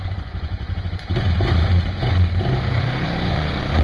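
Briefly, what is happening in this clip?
Several ATV engines running together, mostly idling, with throttle blips that rise and fall in pitch now and then.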